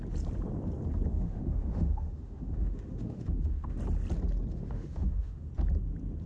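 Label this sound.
wind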